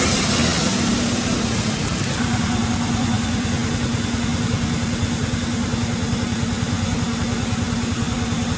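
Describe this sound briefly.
Motor traffic on a road.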